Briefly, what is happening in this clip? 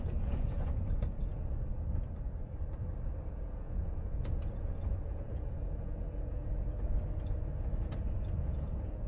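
Volvo FH truck's engine running under a steady low rumble, heard from the cab.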